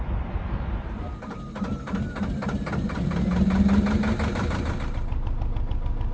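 Narrowboat's diesel engine running with a steady, regular knock, getting louder about three and a half seconds in as the throttle control is opened.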